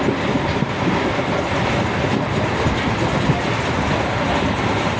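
Passenger train running along the track, heard from inside a carriage: a steady rumble of wheels on rail with scattered clacks.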